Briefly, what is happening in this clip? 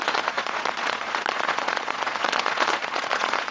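Steady rain falling, heard as a dense, even crackle of drops.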